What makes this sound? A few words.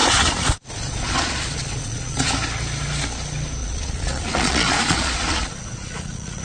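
insect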